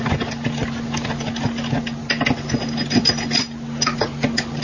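Small irregular clicks and ticks of a hex driver turning out the long head screws of a VIAIR 450C air compressor, metal tool on the screw heads and aluminium head, with one sharper click about three and a half seconds in. A steady low hum runs underneath.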